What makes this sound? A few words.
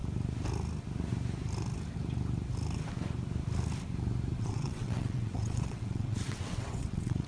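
cat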